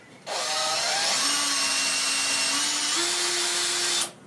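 Small electric drill running for about four seconds while boring an eye hole, its whine stepping up in pitch twice before it cuts off.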